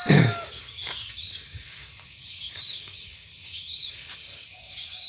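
Small birds chirping and calling over and over, with a steady high insect whine behind them. A brief louder sound with a falling pitch stands out less than half a second in.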